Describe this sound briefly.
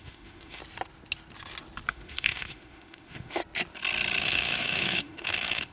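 Corroded metal battery terminals being scraped clean in an old portable record player's battery compartment. A few small handling clicks come first.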